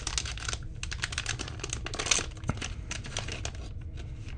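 Blue metallic foil wrapper crinkling and tearing as it is pulled open by hand: a dense crackle, loudest about halfway through and thinning out in the last seconds.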